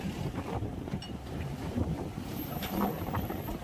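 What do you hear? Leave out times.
Wind buffeting the microphone over a low engine rumble from a truck and the ferry.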